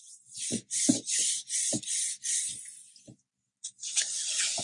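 Hands rubbing a sheet of paper pressed down on a gel printing plate, burnishing it to pull the ink transfer. There are several quick rubbing strokes with soft thumps, a brief pause, then steadier rubbing.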